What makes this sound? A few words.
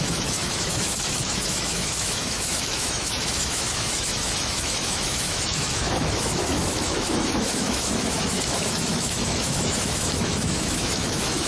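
thunderstorm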